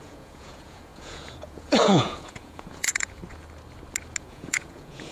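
A person's short vocal sound dropping steeply in pitch about one and a half seconds in, then footsteps clicking on paving stones about every half second.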